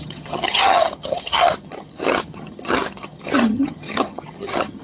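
A bite into a large raw cucumber, then crunchy chewing close to the microphone, with regular crunches about every two thirds of a second.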